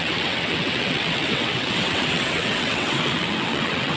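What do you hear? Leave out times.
Muddy floodwater rushing fast over and along a concrete spillway, a steady churning rush of water.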